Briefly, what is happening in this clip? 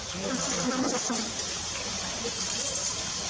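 Insects buzzing steadily in the background.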